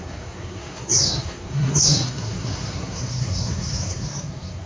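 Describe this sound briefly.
A bird chirping: short high chirps that each drop quickly in pitch, scattered irregularly.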